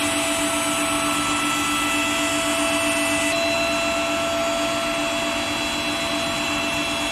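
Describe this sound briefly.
Steady electrical hum and whine of an induction heat-treatment line heating steel oil casing, made up of several held tones.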